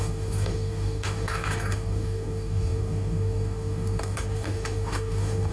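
Small metal blind rivets dropping and clinking onto a cutting mat in a few scattered clicks, with handling of a hand riveter and its plastic blister pack. A steady hum runs underneath.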